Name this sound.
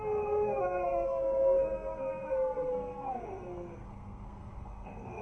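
dog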